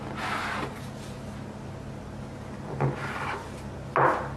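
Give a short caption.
Plastic dough scraper pressed down through a thin rolled dough round onto a floured wooden board, cutting slits around its edge. A few short scraping strokes.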